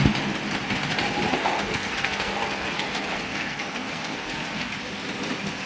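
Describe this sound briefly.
N gauge model train running on the track: a faint steady whirring.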